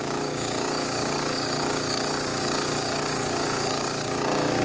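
Scroll saw running with a steady hum while its blade cuts a short test slit into the edge of a thick hardwood block, getting a little louder near the end.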